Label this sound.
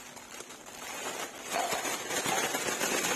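plastic bag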